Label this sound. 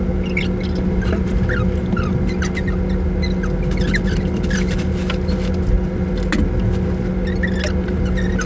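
room hum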